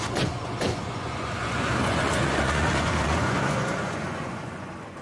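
Two car doors of a GAZ-31029 Volga slam shut in quick succession, then the car pulls away, its engine and tyres swelling and then fading as it drives off.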